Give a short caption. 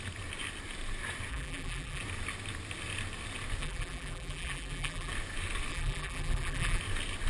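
Mountain bike rolling over a dirt forest trail: a steady, uneven rumble of tyres and frame on the ground, with a few sharp knocks as the bike hits bumps.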